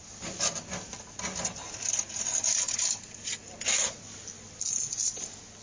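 Coins and a ticket being gathered by hand from a ticket machine's metal change tray: a string of short clinks and rustles, loudest about two and a half and three and a half seconds in.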